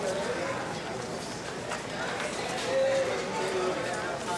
Santiago de Cuba, calle Jose Maria Heredia
street corner near the market place
December 2003